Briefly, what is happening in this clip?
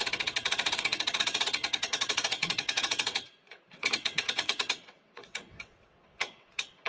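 Hand-crank winch being wound, its ratchet pawl clicking rapidly as it drags a heavy log.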